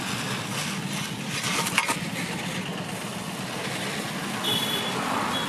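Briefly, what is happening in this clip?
Road traffic with vehicle horns honking several times.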